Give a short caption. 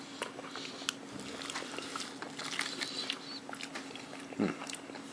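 A person chewing and biting fried chicken close to the microphone: scattered small crunches and clicks from the breading, over a steady low hum.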